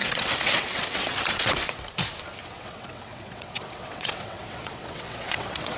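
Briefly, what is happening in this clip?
Bamboo stems and leaves rustling, cracking and snapping as young bamboo shoots are pulled and broken off by hand.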